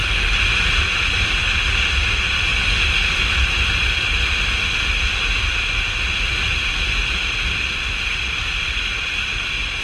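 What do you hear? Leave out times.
Motorcycle cruising at steady speed: wind rushing over the camera and a continuous engine drone, with no change in pace.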